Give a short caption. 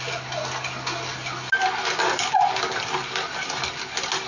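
Hand brace turning an auger bit to bore a hole into a softwood workbench top: a fast, continuous ticking and crunching as the bit cuts into the wood.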